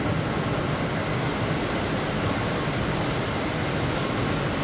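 Steady rushing noise on a Boeing 787 Dreamliner's flight deck on final approach: airflow and air-conditioning hiss, even and unbroken.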